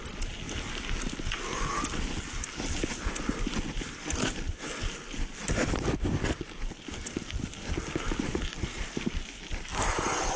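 Mountain bike rattling and knocking irregularly over a rough, rocky trail, with low wind rumble on the microphone.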